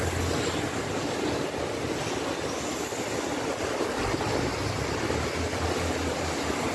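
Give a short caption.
Iarnród Éireann 29000 Class diesel multiple unit passing close below, its underfloor diesel engines giving a steady low hum, with wind buffeting the microphone.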